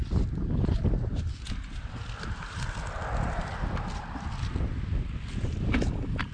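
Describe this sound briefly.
Strong wind buffeting a GoPro microphone during a bike ride, a heavy low rumble that swells and drops with the gusts.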